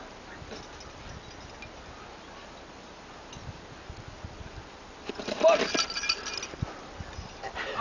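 A distant shouted exclamation from a climber on the rock, about five and a half seconds in, with short metallic clinks of climbing gear around it; before that only a faint, steady outdoor background.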